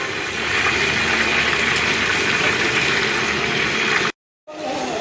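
Food cooking in a pot, a steady bubbling hiss that stops dead for a moment near the end.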